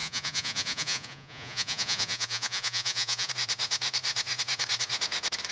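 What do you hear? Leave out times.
Sandpaper rubbed by hand over a rusty metal plumb bob: fast back-and-forth scraping strokes in several bouts, with brief pauses between them.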